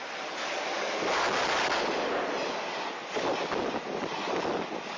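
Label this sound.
passing train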